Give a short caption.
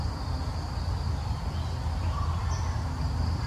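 Outdoor ambience of birds and insects.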